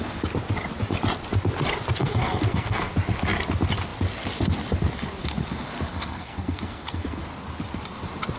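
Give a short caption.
A ridden horse's hoofbeats on the dirt footing of a riding arena.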